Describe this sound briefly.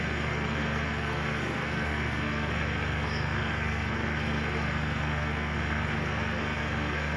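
A steady low mechanical hum.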